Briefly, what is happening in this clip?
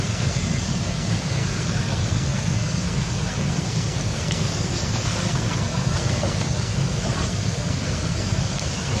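Steady low rumble of background noise.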